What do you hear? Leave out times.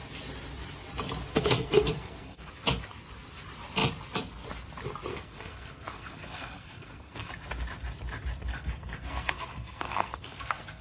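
Rubber-gloved hands wiping a bathroom sink and chrome tap with a cloth: soft rubbing with scattered light knocks and clicks.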